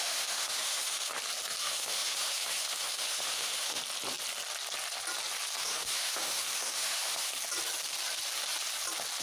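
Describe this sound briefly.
Pigeon meat and potato pieces dropped into hot oil in an aluminium kadai, sizzling the moment they land. They go on frying with a steady sizzle while a wooden spatula stirs and scrapes them, with frequent clicks against the pan.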